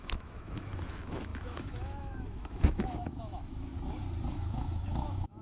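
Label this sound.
motorcycle engine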